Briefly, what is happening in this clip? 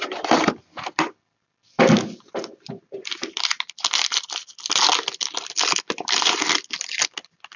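Trading card packaging being torn open and handled.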